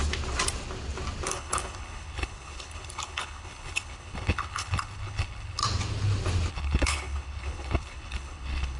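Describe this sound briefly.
Scattered light clicks and knocks of hand work on the engine, such as tools and parts being handled and connectors or fasteners going back on.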